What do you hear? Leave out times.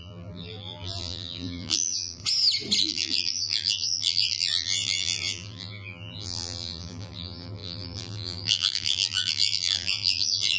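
Male oriental magpie-robin singing.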